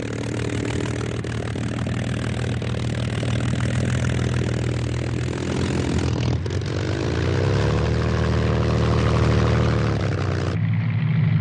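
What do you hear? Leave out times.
Supermarine Spitfire's Rolls-Royce Merlin V12 starting up.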